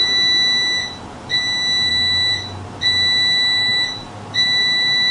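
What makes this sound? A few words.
kitchen timer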